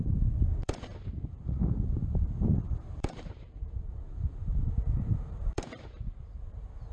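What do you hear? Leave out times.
Springfield Saint Edge AR-15 rifle firing 5.56 ammunition in slow aimed fire.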